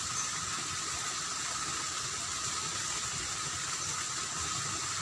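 Steady rush of shallow water flowing over rocks in a small irrigation ditch.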